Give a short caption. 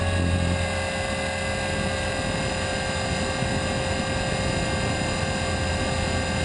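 A 500-size RC helicopter's motor and rotor, heard from a camera on the airframe.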